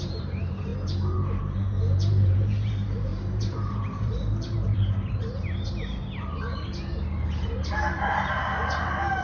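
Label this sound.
birds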